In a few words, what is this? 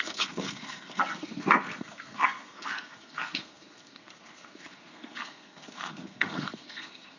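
dog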